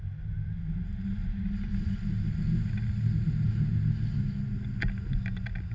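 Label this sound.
wind noise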